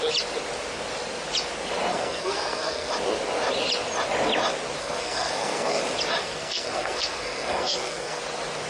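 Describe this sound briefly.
Birds chirping, many short sharp calls scattered throughout over a steady outdoor background.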